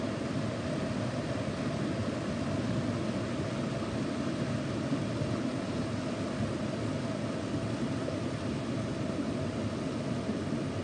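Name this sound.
creek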